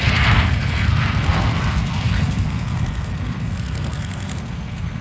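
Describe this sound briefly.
F-16 Fighting Falcon jet passing by.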